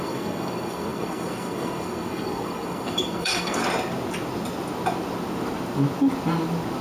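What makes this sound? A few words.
fork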